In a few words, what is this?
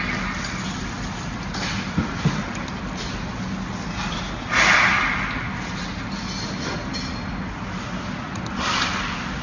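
machine hum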